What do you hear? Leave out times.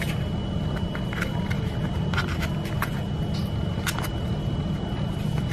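Hands handling pie dough and a small fluted metal tart tin on a silicone baking mat: soft scrapes and rustles with scattered light taps and clicks as the tin and dough are moved and pressed. Under it runs a steady low hum with a faint steady high whine.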